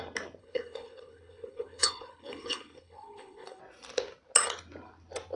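Tableware sounds from eating by hand off ceramic plates: scattered light clicks and small clinks of plates and a spoon, with one ringing clink about two seconds in and a sharper click about four and a half seconds in.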